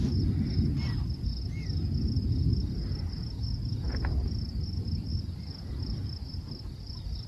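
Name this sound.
insect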